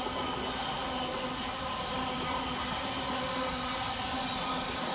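Freightliner container freight train passing, its loaded container flat wagons rolling by: a steady rumble of steel wheels on the rails, with a few held ringing tones.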